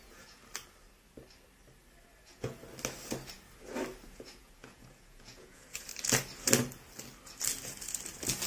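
Plastic shrink-wrap on a cardboard phone box being scored with a pointed tool and peeled off: scratching, sharp clicks and crinkling of the film, loudest about six seconds in, with denser crinkling near the end.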